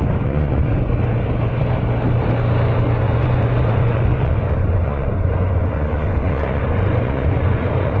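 Yamaha X-Max 250 scooter's single-cylinder four-stroke engine running while riding at a steady pace, heard from the handlebars. Its note drops a little about halfway through.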